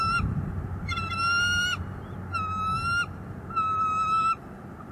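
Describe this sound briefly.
A bird calling over and over.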